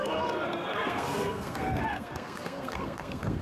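Several men's voices shouting and calling at a football match, overlapping one another, with a few short knocks among them.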